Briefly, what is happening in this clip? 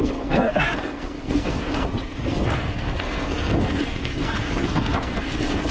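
Commencal Meta TR 29 mountain bike ridden fast down a dirt singletrack: wind buffeting the camera microphone over tyre noise and the bike rattling over bumps, with a steady hum underneath.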